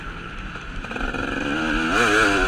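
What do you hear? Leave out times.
KTM 250 SX two-stroke motocross bike engine being ridden hard. It revs up with a rising pitch and drops off again several times as the rider opens and closes the throttle.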